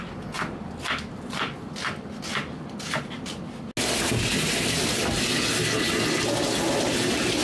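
A knife slicing on a cutting board, about two strokes a second. Then, after a sudden cut about four seconds in, a kitchen tap runs steadily into a stainless-steel sink as a green onion is rinsed under it; the running water is the louder sound.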